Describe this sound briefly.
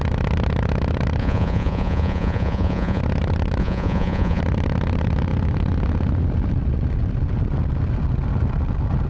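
A 2019 Harley-Davidson Breakout's V-twin, with an S&S 475 cam and Vance & Hines exhaust with quiet baffles, running under way with a loud, steady, deep exhaust note.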